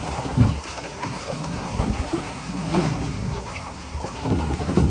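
Water lapping against the hull of a small fishing boat at sea, with a few dull knocks and wind on the microphone.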